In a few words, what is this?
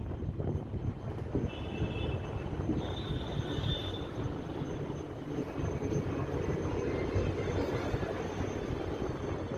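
traffic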